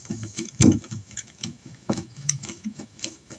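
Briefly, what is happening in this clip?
Irregular small clicks and taps of a screwdriver working on a wall receptacle's metal screws and yoke in its electrical box, with a few sharper knocks.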